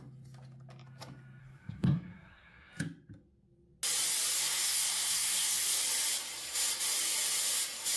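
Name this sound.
hair dryer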